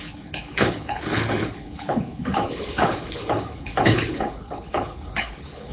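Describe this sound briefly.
Chopsticks clicking and clinking against stainless steel bowls in short, irregular taps, mixed with noodles being slurped.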